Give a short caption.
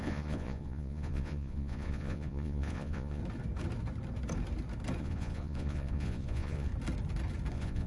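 Engine of a 2ft gauge light railway train running steadily at the platform.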